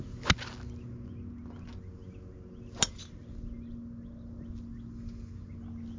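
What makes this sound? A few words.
golf club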